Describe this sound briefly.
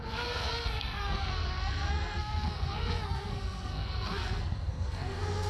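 Quadcopter drone propellers whining, the pitch of the several motor tones wavering and gliding up and down as the drone manoeuvres, over a low rumble.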